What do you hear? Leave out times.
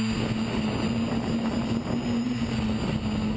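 A tricopter's electric motors and propellers hum steadily, heard through its onboard camera.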